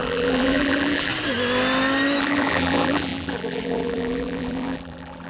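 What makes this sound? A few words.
race car engine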